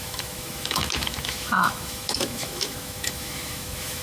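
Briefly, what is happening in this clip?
Irregular metallic clicks and clinks of an open-end wrench on the bolts of a packing machine's cutter-blade bracket as the blade mount is loosened and adjusted, over a faint steady machine hum.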